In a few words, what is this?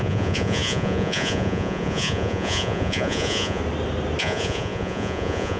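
spatula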